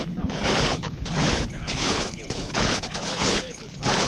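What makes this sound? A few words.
footsteps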